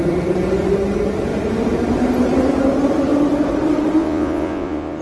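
81-718/719 metro train with thyristor-pulse traction control: the controller's characteristic whine, sliding down and then up in pitch, over the running noise of the train on the track.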